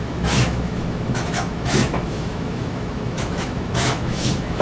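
Felt-tip marker drawing on paper: a string of short, separate scratchy strokes at an uneven pace.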